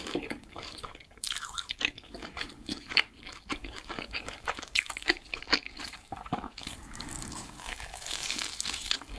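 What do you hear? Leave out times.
Crunching and chewing close to the microphone as bites are taken from a fried savoury doughnut topped with potato, chicken and jalapeño: many irregular crisp crackles from the fried crust, with the chewing running on between bites.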